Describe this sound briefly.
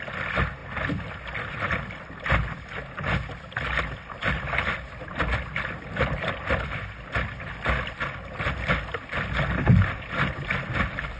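Water slapping and splashing against a Sunfish sailboat's fiberglass hull as it sails through choppy water, rising and falling unevenly, with wind rumbling on the microphone.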